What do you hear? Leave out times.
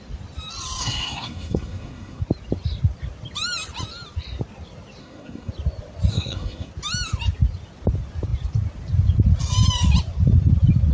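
Northern lapwing calling over and over.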